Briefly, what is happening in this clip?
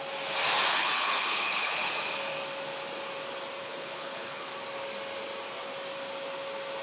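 Stihl SE 33 wet and dry vacuum cleaner's 1400-watt motor running, a steady whine over a rush of air through the hose and floor nozzle.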